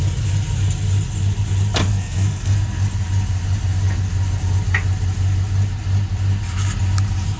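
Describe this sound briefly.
Chevrolet Silverado pickup engine idling with a steady low drone.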